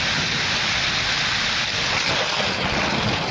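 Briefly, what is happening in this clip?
Heavy rain pouring in a thunderstorm, a steady dense hiss.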